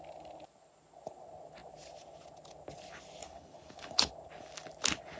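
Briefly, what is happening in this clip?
Hands squishing and stretching foamy slime in a glass dish, giving irregular sharp crackles and pops.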